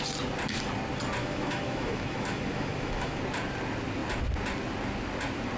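Tarot cards handled on a tabletop: faint, irregular light clicks and taps, with one soft low thump about four and a half seconds in, over a quiet steady room hum.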